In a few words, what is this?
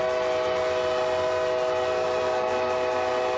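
train horn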